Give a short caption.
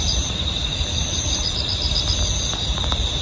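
Insects chirring steadily outdoors: a continuous high buzz with a faster pulsing trill above it, over a low rumble.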